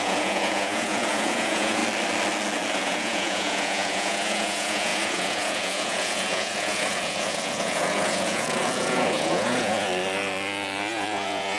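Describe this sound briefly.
Several modified underbone-engined dirt bikes racing on a dirt track, engines revving up and down over one another as they jump and accelerate.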